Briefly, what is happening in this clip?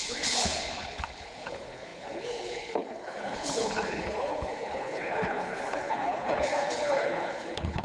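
Background chatter of many voices in a large, echoing gym.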